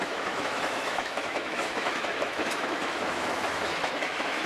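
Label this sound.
steam train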